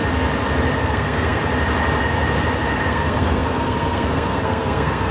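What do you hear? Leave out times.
Volvo B7TL double-decker bus under way, heard from inside the passenger saloon: its diesel engine and drivetrain run with a steady drone and a few held tones over road noise.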